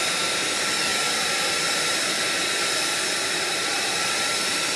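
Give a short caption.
F-35's Pratt & Whitney F135 turbofan idling on the ground: a steady rushing noise with several high whining tones held over it.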